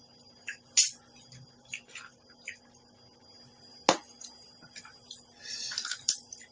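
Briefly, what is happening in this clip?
Close-up eating sounds of a person chewing stir-fried clams and rice.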